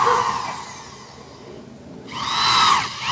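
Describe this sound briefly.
Power drill boring into the base of the Christmas tree trunk.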